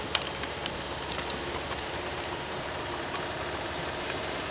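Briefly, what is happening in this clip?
Cat D4 forestry dozer's diesel engine running steadily as the machine crawls forward pushing branches and logs with its blade.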